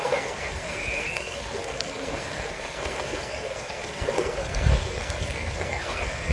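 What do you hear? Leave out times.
River water flowing steadily.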